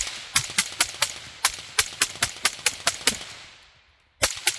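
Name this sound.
rifle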